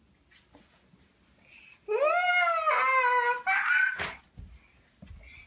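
A young child's long, high-pitched squeal about two seconds in, sinking slightly in pitch, followed at once by a shorter, higher squeal.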